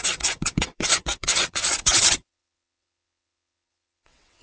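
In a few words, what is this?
rustling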